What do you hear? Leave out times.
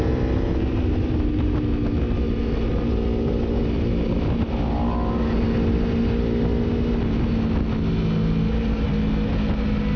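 Aprilia Tuono V4 1100's V4 engine, Stage 3 tuned, pulling and easing off on the throttle while riding, its note rising and falling over and over.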